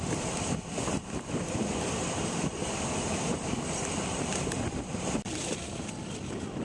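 Storm wind buffeting around a car on an open ferry deck, a steady rumble with a few sharper gusts. Lake spray washes over the windshield about halfway through.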